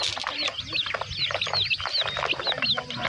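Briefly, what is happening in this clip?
A flock of young chicks peeping without pause: many short, high calls overlapping, with a few sharp clicks scattered among them.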